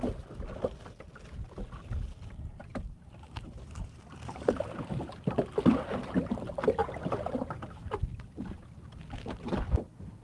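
Water lapping and slapping against the side of a small boat's hull, with irregular light knocks of the hull and gear.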